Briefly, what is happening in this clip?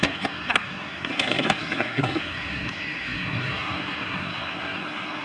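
Inside the cabin of a 2016 Dodge Grand Caravan with its 3.6-litre V6 running in Drive.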